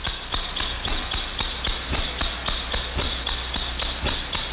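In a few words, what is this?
clicking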